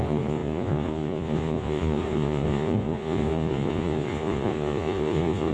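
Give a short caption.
Passenger train running at speed, heard from the open side of a moving carriage: a steady rumble of wheels on the rails with a faint steady hum.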